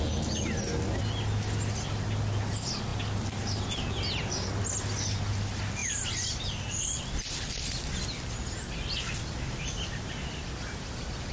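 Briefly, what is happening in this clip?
Crows and European starlings calling: many short chirps and whistles with some harsher calls scattered throughout.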